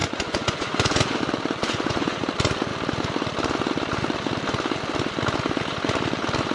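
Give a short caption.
Small Chinese diesel engine being started.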